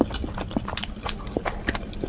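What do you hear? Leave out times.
Eating sounds of luchi (puffed deep-fried flatbread) being torn by hand, mopped through meat curry and chewed: irregular wet clicks, smacks and soft crackles throughout, over a faint steady hum.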